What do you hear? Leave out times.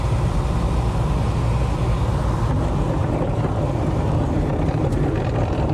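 Shark ultralight aircraft's engine and propeller running steadily at low power with airflow hiss, heard inside the cockpit on approach to a grass strip.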